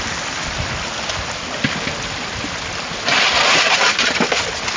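Shallow floodwater trickling and running steadily. About two-thirds of the way in comes a louder stretch of splashing and sloshing in the water that lasts about a second and a half.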